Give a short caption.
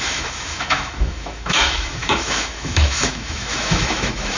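Scattered clunks and knocks, a few of them loud, as a person carries a cardboard box and opens a wooden front door.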